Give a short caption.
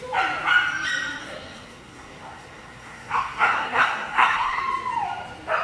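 A husky-type dog whining and yipping in a run of about six high, wavering cries, some sliding down in pitch. He is fussing for his absent owner while a stranger handles him.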